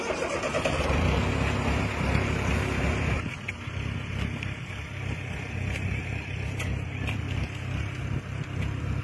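Farm tractor engine starting up suddenly and running hard for a few seconds, then settling to a steadier, quieter run.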